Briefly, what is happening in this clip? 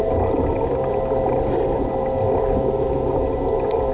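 Muffled water sloshing against a kayak hull, with a steady low hum and a few light knocks and clicks now and then.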